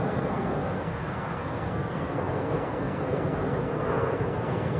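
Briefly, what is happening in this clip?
Jet airliner engines passing on the landing approach: a steady, loud engine rush.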